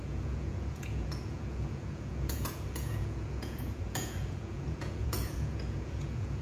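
Cutlery clinking against a plate while eating, with a cluster of sharp clinks between about two and a half and five and a half seconds in, over a steady low hum.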